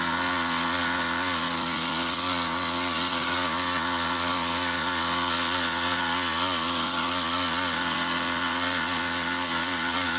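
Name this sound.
brush cutter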